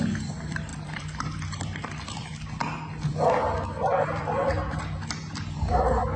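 A dog licking and smacking its lips with wet clicking sounds, with a few short, throaty vocal sounds from the dog about three and a half and five and a half seconds in.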